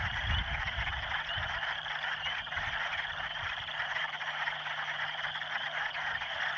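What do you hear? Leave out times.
Wood frogs (Lithobates sylvaticus) calling in a dense chorus, many voices overlapping into one continuous, unbroken sound.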